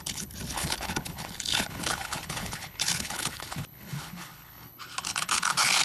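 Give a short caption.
Utility knife slicing through the fabric outer cover of an eSAPI body-armour plate while the cover is peeled and torn away, in irregular scraping and ripping strokes.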